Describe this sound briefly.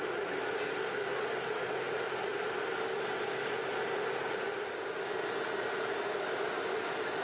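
Steady machinery drone with a strong hum.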